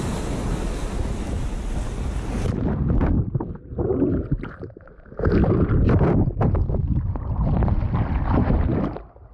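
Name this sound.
rapids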